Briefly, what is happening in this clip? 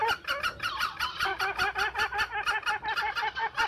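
Green junglefowl lure call.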